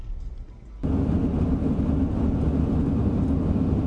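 Steady engine and road rumble of a vehicle driving along a highway, heard from inside the cab through a dashcam. It starts abruptly about a second in, after a quieter stretch.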